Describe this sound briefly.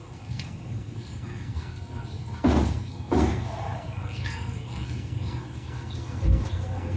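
Steel sliding-folding gate pushed open by hand.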